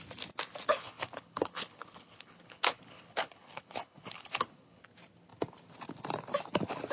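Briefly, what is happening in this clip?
Large mass of mixed slime being squeezed and kneaded by hand, giving irregular wet squelches, pops and crackles throughout.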